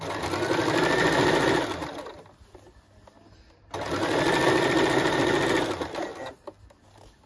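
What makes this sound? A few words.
sewing machine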